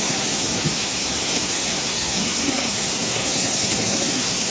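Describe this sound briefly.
Sorted PET plastic flakes pouring from a sorting machine's outlet chute into a woven bulk bag: a steady hiss of flakes landing on the pile and the bag fabric.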